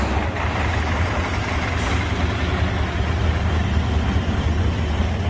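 Six-wheeled trial truck's diesel engine running steadily under load as the truck crawls through deep mud, with a deep, continuous hum. Two brief hisses come about half a second and one and a half seconds in.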